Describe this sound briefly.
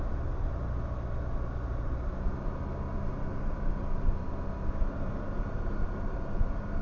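Bristell NG5 light aircraft's engine and propeller droning steadily, heard inside the cockpit.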